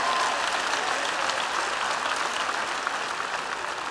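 A large audience applauding, the clapping slowly dying down.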